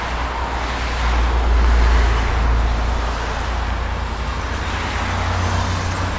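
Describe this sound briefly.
Road traffic on a city street.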